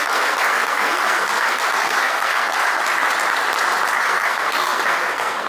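Audience applauding steadily, many hands clapping together, dying away near the end.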